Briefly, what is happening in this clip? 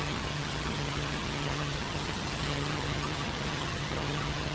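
Hurricane wind and rain making a steady rushing noise.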